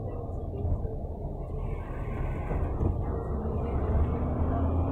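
Steady engine and tyre rumble inside a van's cabin as it drives over a rough gravel road.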